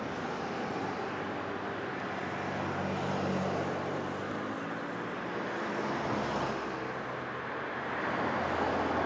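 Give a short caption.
Road traffic going by: tyre and engine noise that swells and fades as vehicles pass.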